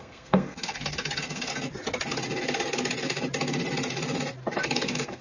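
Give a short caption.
Metal parts of a cast-iron butter churn stand clinking, knocking and scraping as a steel shaft and gear wheel are fitted by hand.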